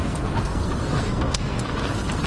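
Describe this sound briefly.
Mountain bike riding fast down a dirt singletrack: steady wind and tyre rumble on the onboard camera's microphone, with sharp clicks and knocks from the bike rattling over bumps.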